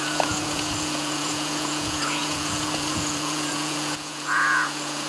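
Steady low electrical hum under faint footsteps on a dirt path. The hum drops away about four seconds in, followed by a brief high-pitched sound.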